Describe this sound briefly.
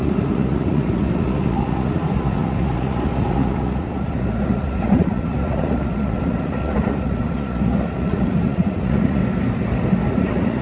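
Running noise heard inside a moving Keihan electric train: a steady rumble of wheels on rail under a low, even hum. Faint whining tones come and go over it.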